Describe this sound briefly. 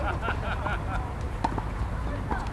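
Indistinct voices of players talking on an outdoor tennis court, with a few sharp knocks of tennis balls being hit or bounced, over a steady low rumble.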